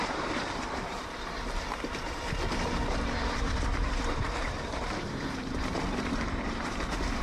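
Ride noise from a bike-mounted action camera: wind buffeting the microphone over the rolling of knobby mountain-bike tyres on rough ground, with many small knocks and rattles. It starts abruptly after a moment of silence.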